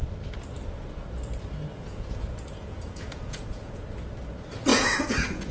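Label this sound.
cough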